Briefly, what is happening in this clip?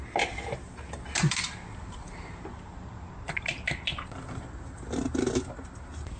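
Scattered light clicks and knocks of plastic parts being handled: the engine's oil filler cap coming off, a funnel set in place and a bottle of motor oil opened and poured into the funnel.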